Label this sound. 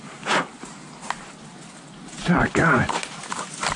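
shotgun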